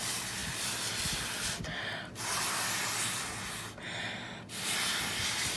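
Air blown hard through a plastic drinking straw to push watery paint across a paper plate: three long, hissing blows with short pauses between them.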